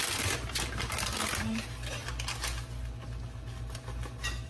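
Hand squeezing and kneading soft cooked-cassava dough in a stainless steel bowl: a quick run of wet, squishy clicks in the first second and a half, then fainter ones.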